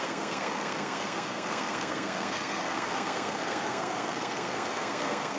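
Fire apparatus engines running, a loud steady noise.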